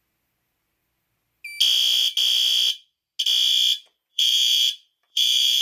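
System Sensor SpectrAlert Advance fire alarm horn sounding a drill in loud, high-pitched blasts about one a second, starting about one and a half seconds in. The panel has lost AC power, so the horn runs on battery backup.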